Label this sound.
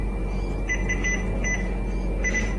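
copier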